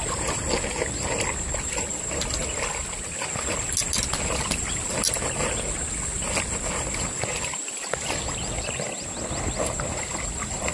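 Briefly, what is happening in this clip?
Small stream trickling steadily.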